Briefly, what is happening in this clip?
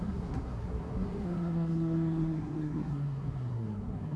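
Dodge Viper V10 engine running hard at track speed under heavy wind and road noise.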